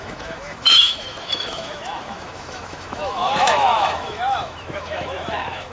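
Metal baseball bat hitting a pitched ball about half a second in: one sharp ping with a ringing tone. A couple of seconds later come voices shouting.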